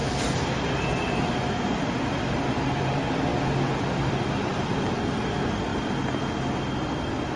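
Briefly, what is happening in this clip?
Los Angeles Metro light rail train running slowly past the platform: a steady motor hum over rolling noise.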